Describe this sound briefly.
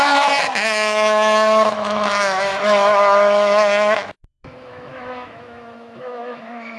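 Rally car engines at high revs, the pitch climbing and dropping through gear changes in three cut-together passes.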